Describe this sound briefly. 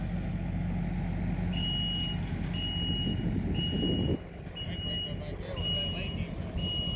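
Kubota SVL90 compact track loader's four-cylinder diesel engine running.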